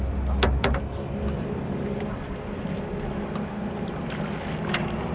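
A boat's outboard motor running steadily with a low hum, with a few sharp clicks about half a second in and again near the end.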